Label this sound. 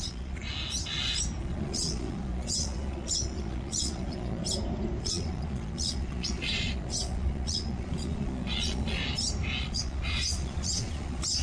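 bird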